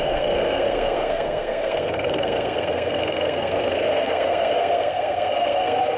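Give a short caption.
Yamaha XT250 Serow's air-cooled single-cylinder engine running at low speed as the bike rides through a shallow river crossing.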